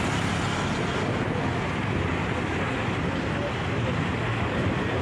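Steady city road traffic noise with a continuous low rumble.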